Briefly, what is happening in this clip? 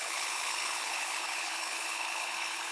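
Electric Hedge Hog hedge trimmer running in three runs as it cuts into thick weed stalks. It winds up to speed at each start.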